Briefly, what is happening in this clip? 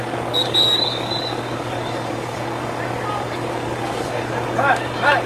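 Outdoor soccer-field ambience: a steady low hum under distant voices.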